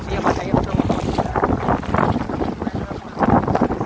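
Wind buffeting a phone microphone in gusts, with indistinct voices mixed in.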